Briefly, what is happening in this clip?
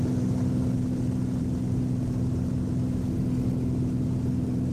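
Cessna 206's six-cylinder piston engine and propeller at takeoff power, heard from inside the cabin as a loud, steady drone through the takeoff roll and climb-out.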